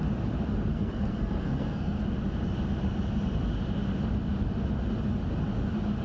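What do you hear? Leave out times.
Steady rushing noise inside the cabin of a Tohoku Shinkansen bullet train running at high speed, with a low hum underneath.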